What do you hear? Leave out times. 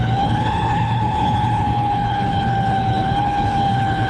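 Mechanical siren on an antique fire truck wailing.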